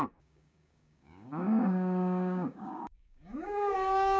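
Cattle mooing: a moo cuts off just after the start, then after a short quiet another moo rises and holds for about a second and a half. Near the end a higher-pitched calf moo rises, holds and falls away.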